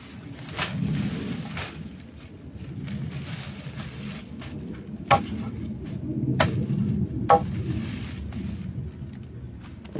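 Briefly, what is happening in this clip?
Rustling of freshly dug lemongrass stalks, leaves and roots being handled and bundled.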